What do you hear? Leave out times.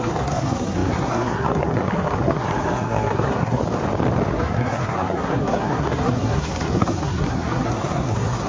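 Steady wind rush on the microphone with the road and engine noise of a moving motorcycle at cruising speed.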